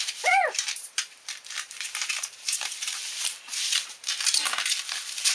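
Bubble-wrap and plastic packaging crinkling and rustling as it is handled and pulled off a long rail, with crackly irregular rustles throughout. About half a second in, a short voice-like sound rises and falls in pitch.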